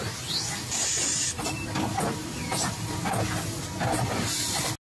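Metal-spinning lathe running as a roller tool presses a spinning sheet-metal blank onto its mandrel: an uneven mechanical scraping and clatter, with a short burst of hiss about a second in. The sound cuts out briefly just before the end.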